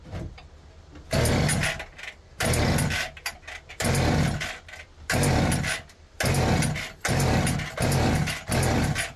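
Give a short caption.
Frontier two-stroke chainsaw being pull-started.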